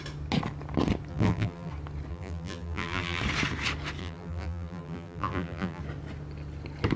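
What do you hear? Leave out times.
Close-up eating sounds of someone chewing salmon sashimi and rice.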